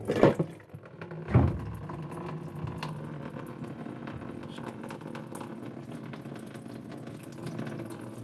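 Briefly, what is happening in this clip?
Water pouring out of a Whirlpool Duet front-loader's drain pump filter housing into a bucket as the filter trap is unscrewed.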